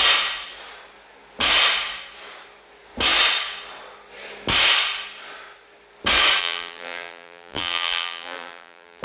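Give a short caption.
A 60 kg barbell loaded with rubber bumper plates is set down on a rubber floor mat at each rep of a fast deadlift set.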